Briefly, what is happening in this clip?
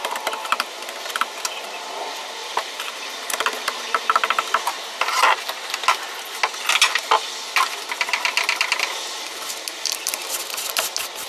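Fiberglass tape being wetted out with epoxy resin by hand.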